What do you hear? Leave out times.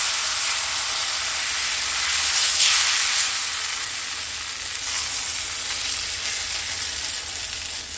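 Rice dosa batter sizzling on a hot, oiled non-stick frying pan as it is poured and spread with a ladle.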